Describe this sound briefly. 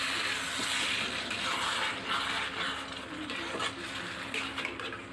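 Potato and brinjal pieces sizzling in hot oil and masala in a kadhai while a spatula stirs them.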